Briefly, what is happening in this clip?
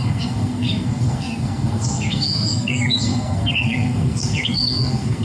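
Small birds chirping and singing in many quick, short notes throughout, over a faint, steady low rumble of background noise.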